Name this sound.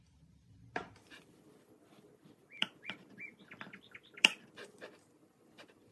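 chirps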